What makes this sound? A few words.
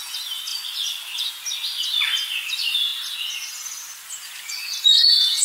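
chirping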